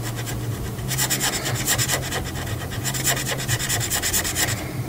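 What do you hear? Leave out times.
Felt-tip pen scratching on paper as it colours in with quick back-and-forth strokes, in bursts that come and go.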